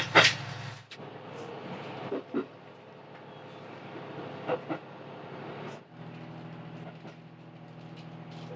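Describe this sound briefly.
HB-E300 diesel-hybrid railcar running along the line, heard from inside: a steady low engine-and-motor drone.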